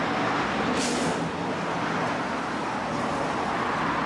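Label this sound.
traffic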